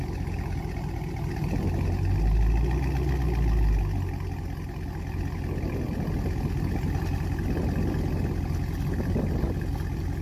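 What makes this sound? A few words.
car engine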